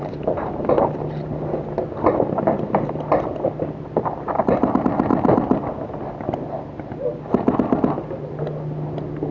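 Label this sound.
paintball marker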